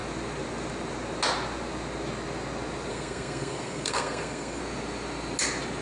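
Three sharp metal clacks of a portafilter being handled and fitted to an espresso machine's group head, the first about a second in and the loudest, over a steady background hum.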